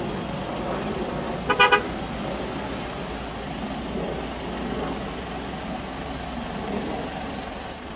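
A vehicle horn gives three quick short toots about one and a half seconds in, over steady vehicle and road noise.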